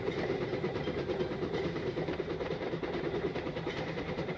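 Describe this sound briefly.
Narrow-gauge steam locomotive working hard.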